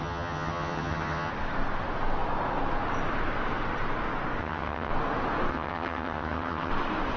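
Steady outdoor urban ambience: a continuous wash of background noise that swells and dips, with no single sound standing out.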